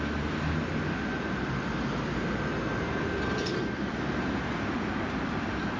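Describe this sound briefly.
Ambulance siren sounding over steady road traffic, heard at a distance after the ambulance has passed.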